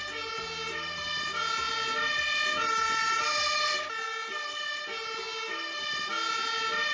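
Fire engine's two-tone siren sounding as the Magirus aerial ladder truck pulls away, switching steadily back and forth between a high and a low note. The truck's engine rumbles underneath for about the first half, then fades.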